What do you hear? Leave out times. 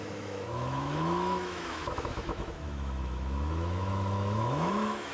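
A car engine revving.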